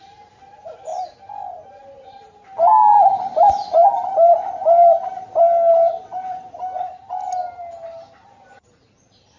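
Zebra dove of the Bangkok perkutut type singing: faint cooing at first, then a loud run of quick, rolling coo notes from about two and a half seconds in that stops a little over a second before the end.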